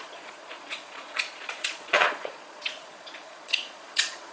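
Close-miked chewing of sushi: irregular wet mouth clicks and smacks, the loudest about two seconds in.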